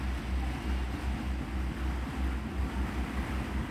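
Wind rumbling on the microphone in uneven gusts over a steady outdoor background hiss.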